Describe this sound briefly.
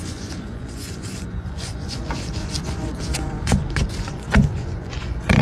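Knife cutting raw lamb on a wooden board: soft slicing and small ticks.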